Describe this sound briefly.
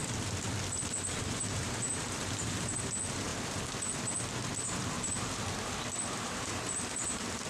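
Light rain falling on tree leaves: a steady hiss with frequent small, high ticks of drops, and leaves rustling in the breeze.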